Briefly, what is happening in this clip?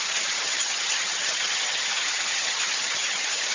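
Water rushing and splashing steadily down a small stepped concrete channel, a man-made cascade, with rain falling.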